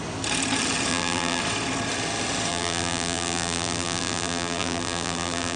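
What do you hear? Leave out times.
Wood lathe running steadily with a natural-edge pear bowl spinning.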